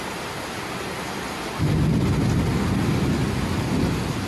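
Heavy rain falling steadily. About two seconds in, a loud, low rumble of thunder breaks in suddenly and fades away over the next two or three seconds.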